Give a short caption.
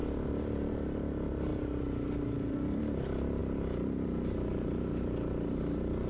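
Motorcycle engine under way.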